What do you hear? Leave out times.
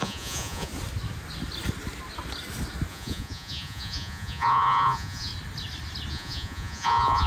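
Domestic geese honking.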